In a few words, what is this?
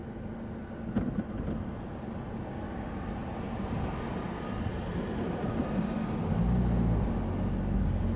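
car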